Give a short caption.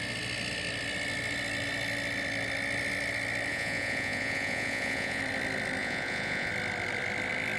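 Mahindra tractor's diesel engine running under load as it pulls a loaded sand trolley up a slope.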